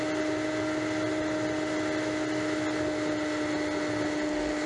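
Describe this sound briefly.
Honda Magna V4 motorcycle engine droning at steady highway cruise, a constant whine over wind rush.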